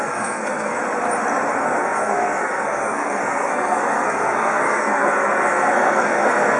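Steady street noise of traffic and running vehicle engines, getting a little louder over the last few seconds.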